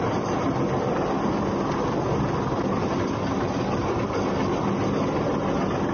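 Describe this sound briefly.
Heavy diesel forestry machinery running steadily, a dense mechanical din with no pauses or changes in speed.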